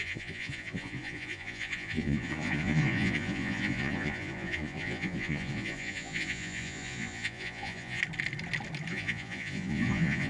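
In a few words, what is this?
scuba bubbles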